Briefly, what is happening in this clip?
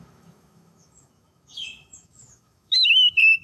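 Oriental magpie-robin (kacer) singing.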